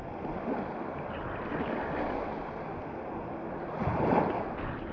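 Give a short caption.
Small Mediterranean waves washing up and draining back over the sand at the waterline, right at the microphone. The sound starts a moment in.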